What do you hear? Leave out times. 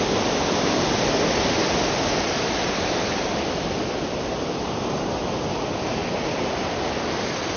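Ocean surf washing up the beach.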